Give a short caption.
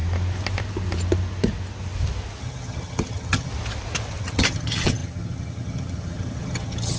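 Low steady rumble with scattered sharp clicks and knocks.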